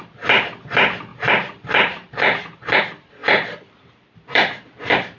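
Kitchen knife slicing raw potatoes into rounds on a wooden cutting board, each cut ending in a knock on the board. The cuts come about two a second, with a short pause about three and a half seconds in.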